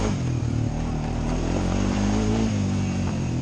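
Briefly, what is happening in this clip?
Dirt bike engine running steadily under way.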